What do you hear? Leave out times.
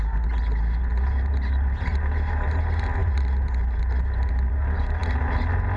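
Polaris RZR side-by-side's engine running steadily while driving a dirt road, with tyre and road noise beneath.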